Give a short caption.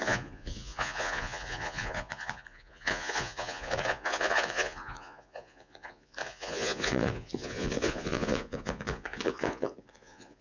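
Foam RC wing halves being handled and pressed together by hand at a contact-cemented seam: scattered scuffs, creaks and crackles of foam, with a few sharp knocks against the tabletop.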